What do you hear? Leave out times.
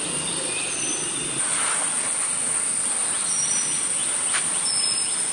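Forest ambience.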